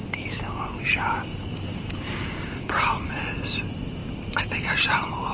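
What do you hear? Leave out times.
A man whispering in short, breathy phrases, with a steady high-pitched insect drone behind.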